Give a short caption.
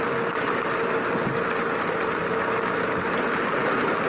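Car driving on a wet road in rain: steady tyre and road noise with a faint steady hum.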